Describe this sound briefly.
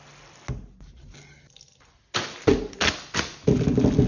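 A rapid run of close-up kitchen prep sounds: sharp clicks and taps, liquid pouring and dripping, and a knife cutting fruit and a potato on a wooden chopping board.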